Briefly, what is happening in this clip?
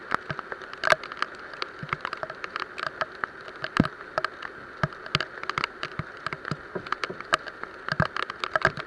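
Heavy rain falling on the water and striking the wooden outrigger boat and the camera: a steady hiss with a dense, irregular scatter of sharp drop hits.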